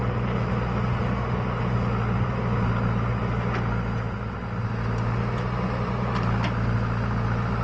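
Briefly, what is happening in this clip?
Diesel engines of a JCB backhoe loader and a Tata tipper truck running steadily during soil loading.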